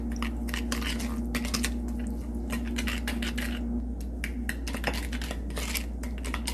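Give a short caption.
Wooden spoon stirring thick mayonnaise dressing in a glass bowl.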